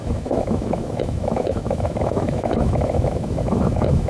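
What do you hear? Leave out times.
Mountain bike rolling down a rough dirt singletrack: faint, irregular clicks and rattles of the bike and its tyres over the bumpy ground.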